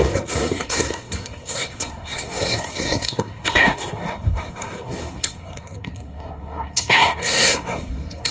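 A man chewing a very sour bilimbi fruit with wet mouth clicks and smacks, breathing hard and letting out strained, gasping grunts against the sourness. The louder gasps come about four seconds in and again near the end.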